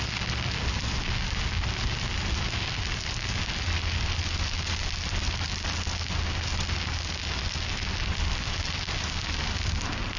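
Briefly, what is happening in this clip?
Sausage sizzling on a hot rock set in campfire embers: a steady hiss with frequent small pops and crackles.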